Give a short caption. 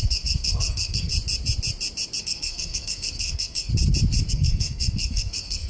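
Cicadas singing: a continuous high-pitched buzz made of rapid, even pulses that does not let up. Irregular low rumbling runs underneath.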